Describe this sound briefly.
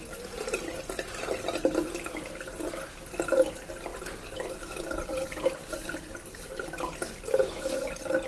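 Double-edge safety razor scraping through lathered stubble in short, irregular strokes, with a steady hum behind it.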